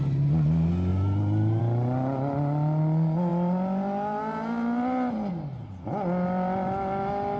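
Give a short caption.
Kawasaki ZZR1100 inline-four motorcycle engine swapped into a LADA 2101, revved in quick blips several times.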